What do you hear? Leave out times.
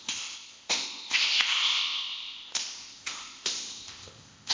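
Hands and forearms slapping against each other in a hubud trapping drill.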